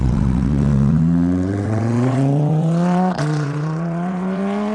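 Lamborghini Huracán's V10 engine accelerating hard as the car pulls away: the pitch climbs, drops at an upshift about three seconds in, then climbs again.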